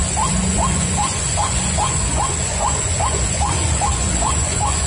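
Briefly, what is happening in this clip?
White-breasted waterhen calling.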